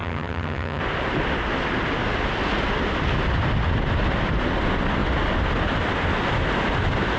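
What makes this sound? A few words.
rapids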